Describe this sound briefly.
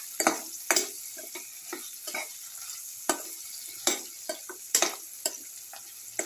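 Cauliflower florets and spinach frying in oil in a stainless steel pan, sizzling, while a spatula stirs them with many short taps and scrapes against the pan. The sizzle slowly fades as the stirring goes on.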